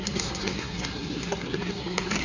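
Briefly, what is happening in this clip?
A chihuahua licking and chewing thick, moist food off a spoon: faint, scattered wet smacking clicks.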